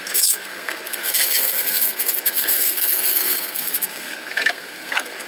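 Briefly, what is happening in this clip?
Scattered knocks and clicks of wooden sand-casting flasks and a hand tool being handled.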